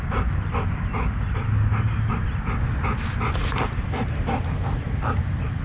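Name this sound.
dog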